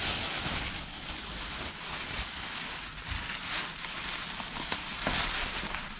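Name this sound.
plastic bag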